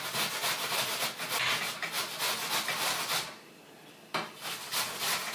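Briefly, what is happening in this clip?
An apple being grated on a metal box grater.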